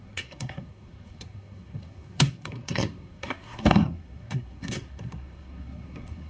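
Metal combination wrench clicking and knocking against the cutting-head parts of a Stihl pole pruner as nuts and covers are worked by hand, in irregular bursts with the loudest knock about three and a half seconds in.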